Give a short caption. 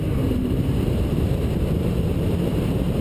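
A car engine pulling hard through an autocross course, largely buried under a heavy, steady wind rumble on the camera microphone; its faint pitch rises and falls several times as the car speeds up and slows between cones.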